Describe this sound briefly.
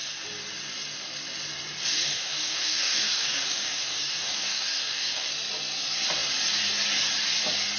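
Pieces of marinated pork shoulder sizzling in hot melted sugar caramel in a stainless steel pot.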